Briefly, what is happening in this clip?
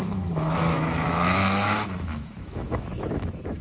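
Off-road competition vehicle's engine revving hard, its pitch rising and falling.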